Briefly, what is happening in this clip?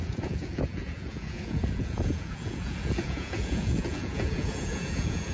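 Freight cars of a Norfolk Southern grain train rolling past with a steady low rumble. Wheel flanges squeal in thin high tones that come and go, and couplers and car bodies clank now and then.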